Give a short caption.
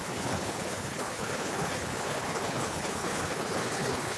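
Shallow rocky river rushing over boulders and small rapids: a steady, loud rush of water.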